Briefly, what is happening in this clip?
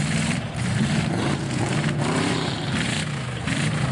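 Demolition derby car engines revving hard over and over, the pitch climbing and falling several times, as the cars shove against each other. Scattered knocks and crunches run through the revving.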